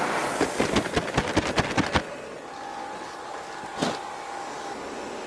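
Seed corn pouring from a paper seed bag into a planter's seed tank. Then the bag is shaken out in a quick run of about a dozen sharp paper snaps, to get the last kernels out.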